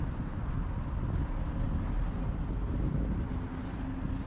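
Wind buffeting the microphone over the steady rumble of city road traffic.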